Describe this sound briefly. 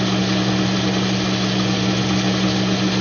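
Metal lathe running at a steady speed, its motor and gearing giving a steady hum.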